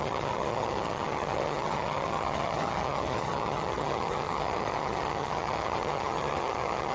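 Steady rushing of a whitewater creek over rocks below, an even roar with no breaks.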